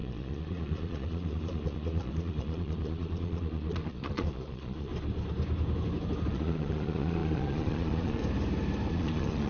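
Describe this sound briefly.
Sailboat's inboard engine running steadily as the yacht motors along.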